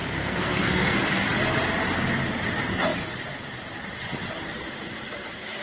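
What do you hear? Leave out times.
Diesel engine of an ACE Hydra pick-and-carry crane running as the crane drives, heard from inside its cab.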